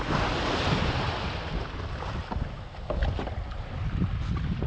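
Wind buffeting the microphone over small surf washing against the beach and the kayak's hull, with a surge of breaking wave about half a second in and a few light clicks later on. The sound cuts off abruptly near the end.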